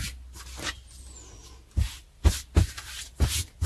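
Hands rubbing and pressing cotton fabric flat on a tabletop, brushing swishes with dull knocks, a few at first and then a quicker run of strokes from about one and a half seconds in, setting a fabric-glued seam.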